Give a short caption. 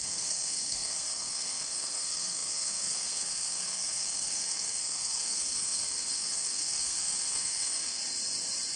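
Bandsaw blade cutting through a rosewood blank, a steady high hiss.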